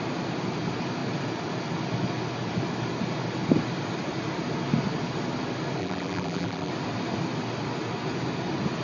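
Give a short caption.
Steady road and engine noise inside a car driving on a freeway.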